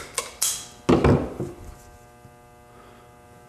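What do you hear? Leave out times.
Sharp plastic clicks and handling noise from a trailer wiring connector being picked up and handled.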